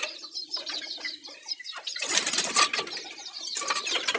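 Young chickens in a pen calling with many short, high chirps and peeps, with a noisy rustling burst about halfway through.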